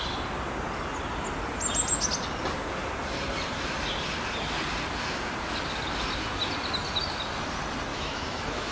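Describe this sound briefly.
Outdoor railway-platform ambience as a train's sound dies away: a steady low hum and general background noise, with birds chirping now and then.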